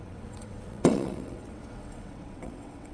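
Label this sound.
tap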